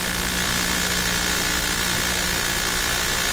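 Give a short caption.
Steady hiss with a low hum and no distinct events: the recording's noise floor, with no sound from the scene itself.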